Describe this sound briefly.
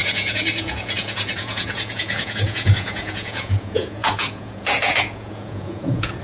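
Whole nutmeg grated on a small metal hand grater.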